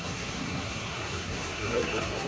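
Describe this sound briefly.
Electric drive motor of a children's battery-powered ride-on toy car whining.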